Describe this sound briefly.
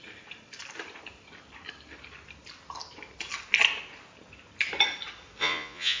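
Glass noodles slurped off a spoon and chewed.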